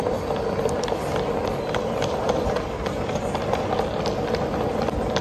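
Footsteps walking across a hard tiled floor, scattered light clicks over a steady rumble.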